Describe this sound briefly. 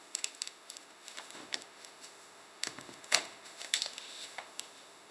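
Handling noises from a sealed trading-card box being worked open by hand: scattered crinkles, taps and scrapes, with a few sharper knocks of the box against a wooden table.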